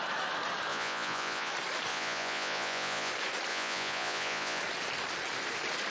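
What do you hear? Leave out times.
A large audience breaking into steady applause, many hands clapping in a dense, even patter.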